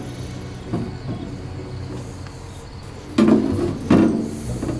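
Two clunks, about three and a half and four seconds in, as the electric lawn tractor's control lever and dash knob are worked by hand, over a low steady hiss.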